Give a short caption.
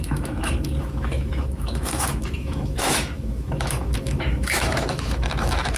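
Close-miked chewing of chicken wings: faint wet mouth clicks and smacks, with a few sharper clicks.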